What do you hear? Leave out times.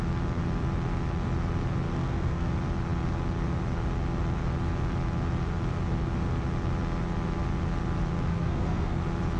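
Quicksilver Sport 2S ultralight's engine and propeller running steadily at an unchanging speed, a dense, even drone.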